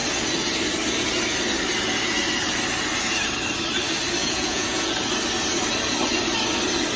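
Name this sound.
robot vacuum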